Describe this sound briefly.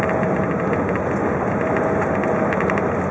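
Cabin noise of an Embraer E190 on the ground after landing: the steady rush of its CF34 turbofan engines and airflow, with a faint whine that slowly drops in pitch and light rattles.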